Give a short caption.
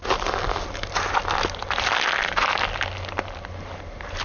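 A fire crackling.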